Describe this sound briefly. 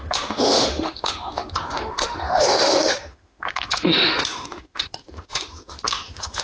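Close-miked mouth sounds of a person eating chicken curry and barley dhido by hand: chewing in irregular bursts with many sharp clicks.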